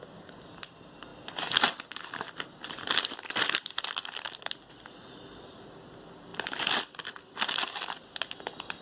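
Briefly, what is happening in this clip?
Plastic candy packets crinkling and rustling as they are handled and shifted about, in irregular bursts with short quiet pauses between them.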